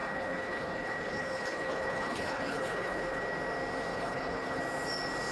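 Steady hum of a 1983 Budd subway car's onboard equipment heard inside the car, with a constant high whine over an even noise. A couple of faint clicks come a little after one and two seconds in.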